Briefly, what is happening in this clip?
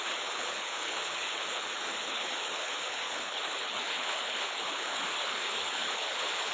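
Small waterfall and stream rapids cascading over rock slabs: a steady rushing of water.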